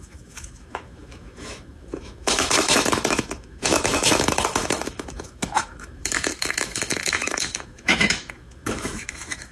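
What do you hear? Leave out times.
Unboxing handling sounds.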